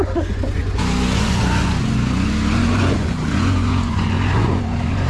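Trail motorcycle engine revving up and down in uneven surges from about half a second in, as the bike is worked out of sticky clay mud.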